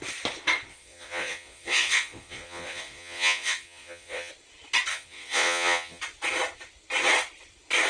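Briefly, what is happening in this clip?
Steel notched trowel scraping and combing thinset mortar across the subfloor.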